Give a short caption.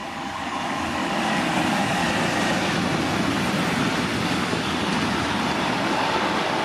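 A freight train of tank wagons, hauled by an electric locomotive, passing through at speed: a steady rumble and rattle of wheels on the rails.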